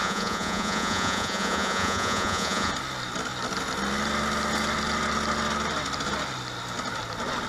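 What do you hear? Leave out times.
ATV engine running under way, its pitch rising and falling again and again as the throttle is opened and eased off.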